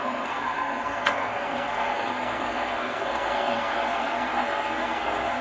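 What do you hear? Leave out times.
Homemade belt-driven circular stone-cutting saw running steadily and grinding through a stone slab fed by hand.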